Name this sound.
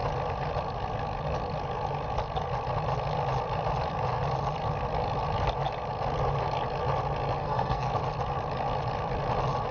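rolling vehicle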